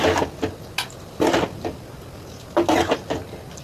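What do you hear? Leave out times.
A serving spoon scooping thick potato and soya chunk curry out of a steel pan into a steel bowl: a handful of short metal scrapes and clinks, spaced unevenly.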